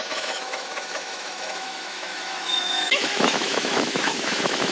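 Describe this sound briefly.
Band saw running.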